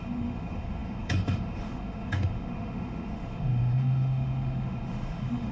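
Metal tweezers clicking against a reballed BGA chip, three short sharp clicks in quick succession in the first half, over a steady electrical hum from bench equipment. A louder low hum starts just before four seconds in.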